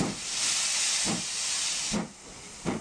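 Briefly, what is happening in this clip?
Steam locomotive hissing loudly with escaping steam.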